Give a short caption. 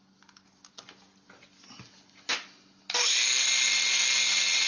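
Cordless angle grinder's cutting disc slicing through the steel exhaust pipe at a catalytic converter.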